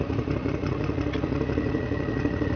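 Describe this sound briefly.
Engine running.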